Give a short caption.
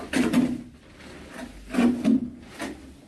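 Wet cement mortar being spread and smoothed across a floor with a trowel.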